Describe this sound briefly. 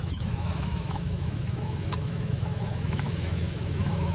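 Outdoor natural ambience: a steady high drone and a low hum.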